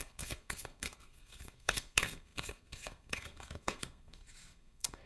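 An oracle card deck being shuffled by hand: a quick, irregular run of card-stock clicks and slaps that thins out in the last second.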